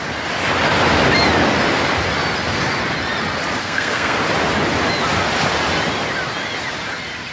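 Ocean surf washing onto a beach, a steady rushing that swells up over the first second and slowly fades away near the end.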